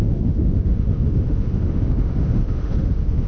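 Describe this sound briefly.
Wind buffeting the microphone on a Yamaha MT motorcycle cruising at about 80–100 km/h, a steady low rush.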